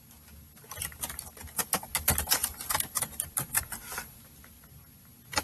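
Typing on a Chromebook keyboard: a run of quick key clicks, a pause of about a second, then a few more keystrokes near the end.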